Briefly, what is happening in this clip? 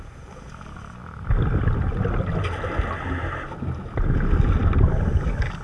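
Scuba diver breathing through a regulator, heard underwater.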